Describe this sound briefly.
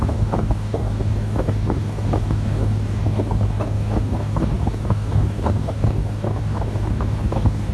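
An abra's diesel engine running with a steady low drone as the boat cruises, with water rushing along the hull and wind buffeting the microphone.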